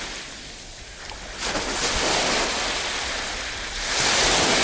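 Sea waves washing in: a rushing hiss that swells and fades in slow surges, rising about two seconds in and peaking again near the end.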